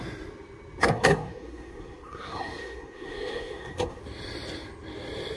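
A few sharp clicks and knocks, the loudest two close together about half a second in, over soft breathing close to the microphone; the engine is not running.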